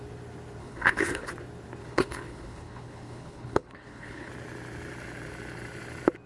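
Four sharp knocks or clicks, spaced a second or more apart, over a steady low hum; the first is followed by a brief crackle.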